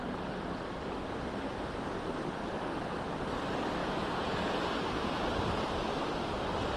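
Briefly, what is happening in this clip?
Small Mediterranean waves breaking and washing up on a sandy beach, a steady surf wash that swells now and then, with some wind rumble on the microphone.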